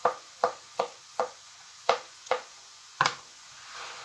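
A knife chopping bolete mushrooms on a cutting board: about seven sharp knocks, unevenly spaced, roughly two a second.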